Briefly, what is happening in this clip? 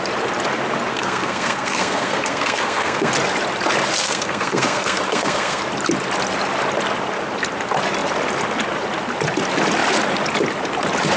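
Water hissing and slapping along the hull of a moving boat: a steady wash with frequent, irregular small splashes.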